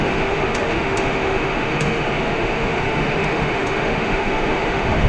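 16K20 screw-cutting lathe running with a steady hum and hiss, with a few faint light ticks. Near the end the sound suddenly gets louder.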